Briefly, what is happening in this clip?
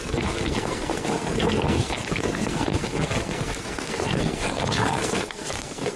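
Mountain bike riding down a rocky forest trail: tyres rolling and crunching over dirt, leaves and loose stones, with many sharp knocks and rattles from the bike as it hits rocks, over a steady rushing noise.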